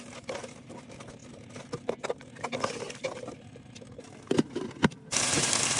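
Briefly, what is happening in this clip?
Wooden spatula stirring beef curry in a nonstick pot, clicking and knocking against the pot.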